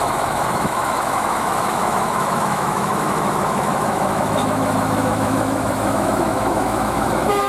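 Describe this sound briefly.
Scania T-series truck with open exhaust pipes pulling a loaded low loader.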